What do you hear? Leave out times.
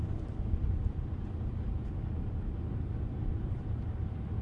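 Pickup truck engine idling: a steady low rumble.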